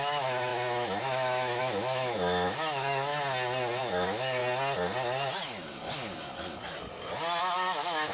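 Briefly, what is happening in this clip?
Husqvarna chainsaw running at full throttle, cutting through pecan limbs, its pitch wavering as the chain bites and frees.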